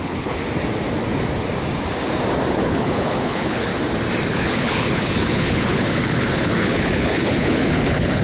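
Ocean surf breaking and washing up a sandy beach, a steady rush that grows louder toward the end, with wind rumbling on the microphone.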